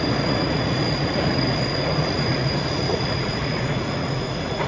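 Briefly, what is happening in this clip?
Passenger train rolling away around a tight curve: wheels running on the rails with a steady rumble and a thin high-pitched wheel squeal, all fading as the train recedes.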